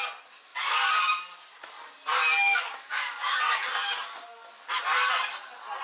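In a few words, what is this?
chicken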